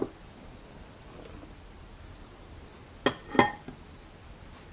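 Chopped carrots tipped into a ceramic slow cooker crock: a small click at the start, then two sharp knocks close together a little over three seconds in.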